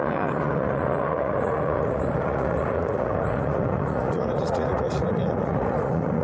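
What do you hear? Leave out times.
Steady low rumble of background noise at an even level, with faint indistinct speech at moments.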